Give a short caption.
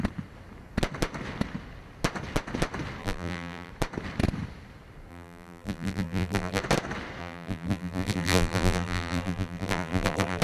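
Fireworks display shells launching from their mortars and bursting overhead.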